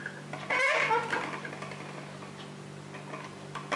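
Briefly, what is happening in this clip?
Scattered light plastic clicks and taps as the Tarantula X6 quadcopter's arm and the replacement motor's tiny connector are handled and plugged in.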